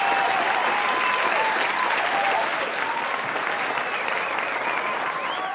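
Crowd applauding and cheering, with shouting voices over dense clapping; it fades out quickly near the end.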